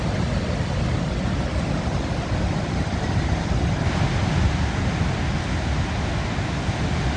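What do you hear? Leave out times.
Niagara's Horseshoe Falls: the steady, unbroken rush of a huge volume of water pouring over the crest, with a heavy low rumble.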